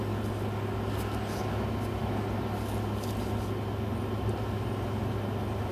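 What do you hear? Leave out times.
A steady low hum, likely from a machine or appliance running in the room, with faint scratches of a pencil on paper now and then.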